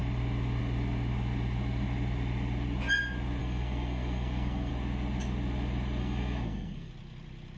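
Kubota U25-3 mini excavator's diesel engine running steadily, with a brief high chirp about two and a half seconds in, then shut off near the end, the sound dying away.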